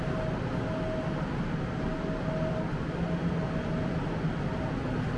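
Steady rumbling noise of a subway train running, with a faint whine that comes and goes.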